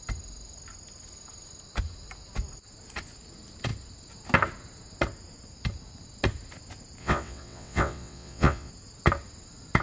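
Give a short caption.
Steady high-pitched chorus of crickets and other insects, with a series of sharp knocks like chopping or hammering.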